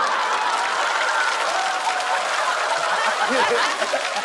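Studio audience laughing and applauding.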